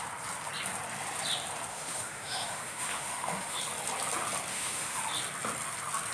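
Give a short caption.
Water from a garden hose spraying and pattering steadily onto a rug laid on concrete, soaking it through before it is washed.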